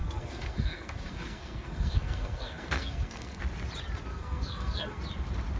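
Birds chirping in short repeated calls, over the soft, uneven thuds of a bull's hooves on a dirt yard and a faint low rumble, with one sharp click about two and a half seconds in.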